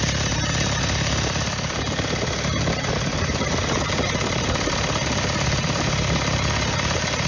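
1920 Douglas W20's flat-twin engine running under way at a steady cruise: a rapid, even exhaust beat.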